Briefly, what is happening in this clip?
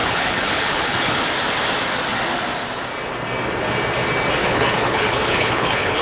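Electric toy trains running on a model railway layout: a steady whirring rush of motors and wheels on track.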